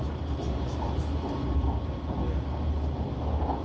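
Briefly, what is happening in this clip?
JR Shikoku 8000 series electric train running at speed, heard inside the passenger car: a steady low rumble of wheels on rail and running gear, with occasional faint clicks.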